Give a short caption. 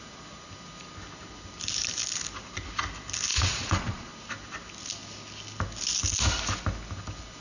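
Five-blade herb scissors snipping through a bunch of fresh coriander: about five sharp, crisp cuts.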